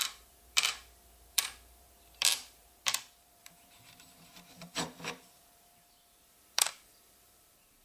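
Hard spacer washers clicking and knocking as they are handled and slid onto a rusty metal rod, about eight sharp, separate clicks at uneven intervals.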